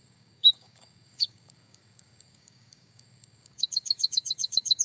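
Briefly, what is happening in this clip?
White-headed munia calling.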